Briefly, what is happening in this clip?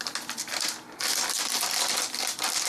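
Thin plastic bag crinkling as it is folded and rolled shut by hand.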